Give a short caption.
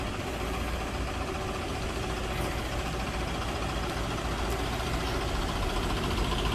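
City bus running at a stop with a steady low engine rumble.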